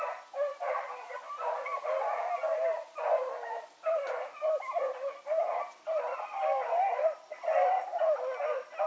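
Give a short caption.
A pack of rabbit dogs baying as they run a rabbit, many voices overlapping in a continuous chorus with no break.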